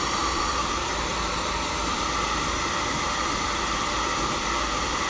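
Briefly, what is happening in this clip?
Handheld hair dryer blowing steadily at a twisted lock of wet hair.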